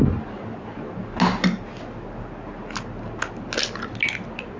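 An egg cracked on the rim of a bowl and its shell pulled apart: a dull thump near the start, then a few sharp taps and crackles of eggshell.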